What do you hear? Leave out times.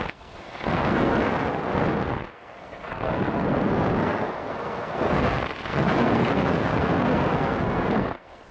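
Wind rushing over the microphone of a camera mounted on an RC plane in flight. The loud, noisy rush surges and falls away several times, with a few brief sudden drops.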